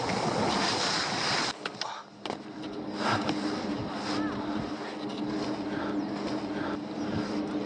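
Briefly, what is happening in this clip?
Wind rushing over the camera microphone and skis hissing and scraping on groomed snow during a downhill run.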